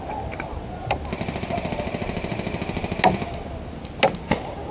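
Airsoft BBs smacking into a wooden plank fence: several sharp knocks, the loudest about three seconds in. Before it comes a faint, fast, even rattle of automatic airsoft fire.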